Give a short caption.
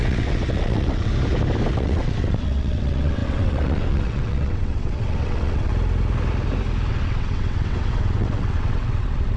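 BMW R1200GS boxer-twin engine running at low speed while the bike is ridden slowly.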